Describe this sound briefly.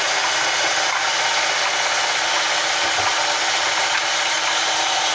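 Band saw mill running and ripping a log lengthwise: a steady, loud whining hiss of blade through wood.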